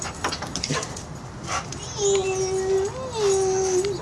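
A dog whining: after a few faint clicks, one long steady whine of nearly two seconds starts about halfway in, with a brief lift in pitch in the middle. The dog is eager for a lure held just out of its reach.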